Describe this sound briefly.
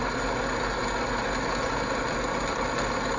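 Benchtop drill press running, its 4.6 mm twist bit grinding into rusty square steel tubing under hard feed pressure: a steady motor hum with the grinding of the cut.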